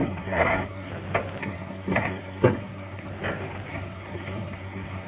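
A few scattered knocks and short scuffs as men clamber into an open touring car, the sharpest knock about two and a half seconds in, over the steady hum of an old film soundtrack.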